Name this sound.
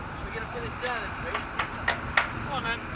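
hose coupling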